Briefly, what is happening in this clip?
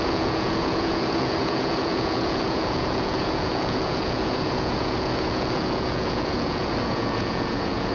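Steady engine drone and wind rush of a small aircraft in flight, heard from on board, with one faint steady tone in the drone.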